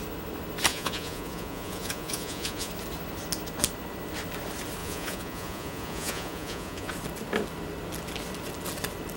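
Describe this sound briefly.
Origami paper being folded and creased by hand: soft, irregular crinkles, taps and rubbing of the paper, over a faint steady hum.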